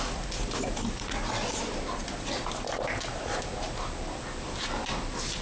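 A Shar-Pei and a Tibetan mastiff playing over a stuffed toy: scuffling, sniffing and light clicks of claws on the floor, with a short dog whine about two and a half seconds in.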